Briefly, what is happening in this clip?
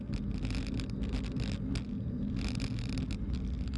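Mountain bike rolling over a loose gravel dirt road, picked up by a camera mounted on the bike: a steady loud rumble with frequent small rattles and knocks from the tyres on stones and the shaking frame.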